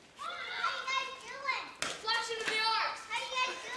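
Children's high-pitched voices calling out and shrieking, without clear words.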